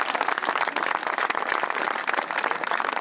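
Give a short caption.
A small crowd applauding, many hands clapping steadily and densely.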